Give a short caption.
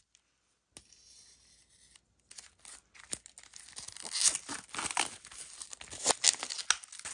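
Clear plastic shrink-wrap being torn and peeled off an album.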